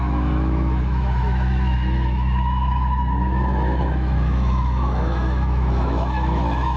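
A drifting car's tyres squealing in a long, wavering screech as it slides around cones, with its engine revving under it and a steady low engine rumble throughout.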